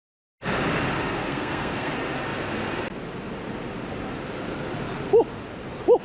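City street traffic noise, a steady rush of vehicles that starts abruptly and eases a little partway through. Near the end come a few short hooting calls, each rising then falling in pitch.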